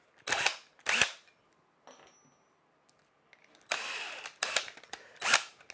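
Cordless drill handled for a bit change: two sharp knocks about half a second in, then a harsh rattling burst lasting about a second from the keyless chuck as it is worked open, and another just before the end.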